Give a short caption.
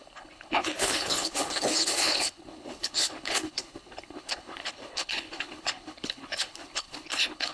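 Close-miked eating: irregular chewing and crunching with many small clicks, broken by a few louder noisy rustling bursts, two of them close together late on.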